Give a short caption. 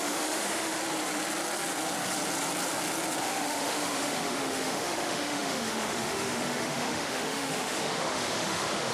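A pack of open-wheel dirt-track race cars running loudly around the track, several engines at once, their pitches wavering up and down as they go through the turns.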